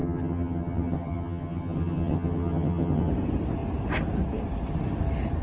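Steady low rumble of distant city traffic, with a brief sharp click about four seconds in.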